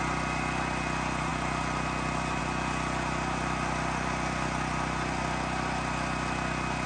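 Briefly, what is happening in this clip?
Westinghouse WGen9500 portable generator's single-cylinder gas engine on a cold first start.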